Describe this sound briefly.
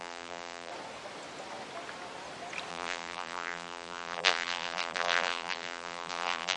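Shallow muddy water sloshing and splashing in irregular bursts as a person wades and gropes through it with bare hands and feet.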